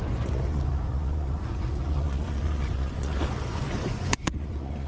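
Steady low hum of a sportfishing boat's engines, with wind and water noise; two sharp clicks come about a second before the end.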